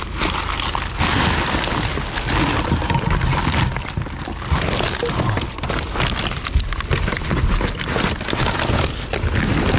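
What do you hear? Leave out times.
Gloved hands rummaging through rubbish in a dumpster: plastic bags and wrap crinkling and rustling, with frequent irregular knocks and clatter as bottles and boxes are shifted.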